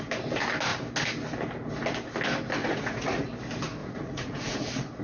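Coffee beans being spooned out of a plastic bag: the bag rustles and the beans click against the spoon, in a string of irregular sharp clicks.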